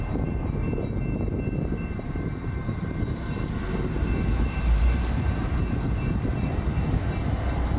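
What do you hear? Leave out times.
Skunk Train locomotive sounding a multi-note chord signal in three long blasts.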